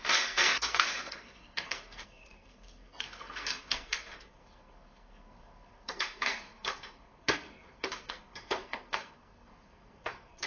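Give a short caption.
Metal cutlery (knives, forks and spoons) clinking against each other and the drawer organizer as pieces are picked up and laid into its compartments. The clinks come in irregular handfuls with short pauses between.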